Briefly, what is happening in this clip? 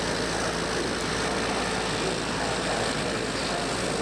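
Steady jet engine noise from an Airbus A350-900's twin Rolls-Royce Trent XWB turbofans on a low pass with the landing gear down.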